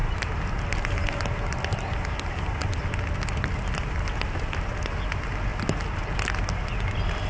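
Light raindrops tapping irregularly on a plastic rain poncho, scattered sharp ticks over a low steady rumble.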